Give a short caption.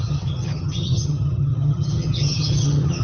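Clothes being scrubbed by hand in a basin of soapy water, a scratchy rubbing that runs with short pauses, over a steady low hum.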